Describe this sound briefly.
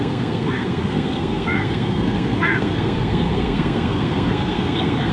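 Wild birds calling over a steady low background rumble.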